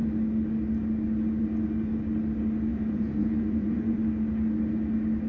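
Steady machine hum: a constant low drone with a rumble beneath it.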